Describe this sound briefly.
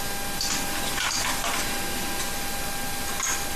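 Light, irregular clicks and taps of a plastic toy police car being handled and turned over in the hands.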